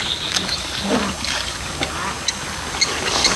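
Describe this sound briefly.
Outdoor wildlife ambience.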